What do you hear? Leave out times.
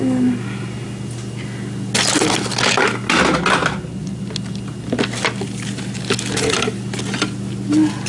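Small makeup items being handled and picked through: scattered clicks and taps.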